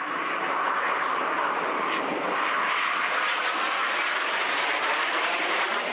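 Engine noise of a four-aircraft aerobatic formation flying overhead at an air show, a steady rushing drone that swells in as the sound begins and then holds even.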